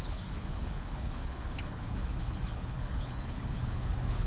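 Low steady rumble of vehicle traffic, swelling slightly near the end, with a few faint high chirps.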